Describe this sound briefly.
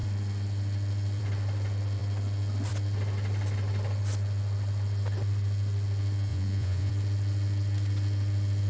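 Drill press running with a straight router bit in its chuck, milling a groove along a wooden strip.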